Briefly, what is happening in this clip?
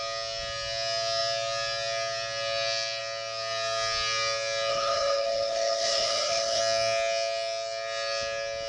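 Federal Signal Thunderbolt 1000T outdoor warning siren sounding a steady alert tone during a siren test: the pitch holds level while the loudness swells and fades as the rotating horn sweeps around.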